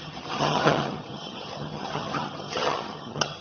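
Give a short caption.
A cardboard box of books being opened and unpacked by hand: a run of irregular rustles and scrapes of cardboard and packing.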